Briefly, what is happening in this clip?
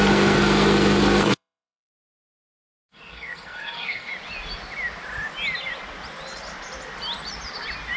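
An espresso machine's pump hums steadily as coffee pours into two cups.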